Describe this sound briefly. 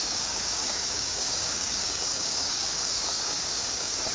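Summer cicadas droning steadily in a high, hissing band.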